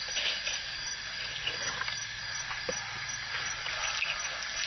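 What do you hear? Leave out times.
Night insects calling in a steady high drone, with a few short noisy bursts on top.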